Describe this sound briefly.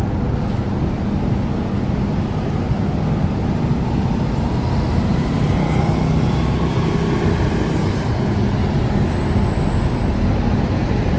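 Steady road traffic: car and bus engines running close by, a continuous low rumble.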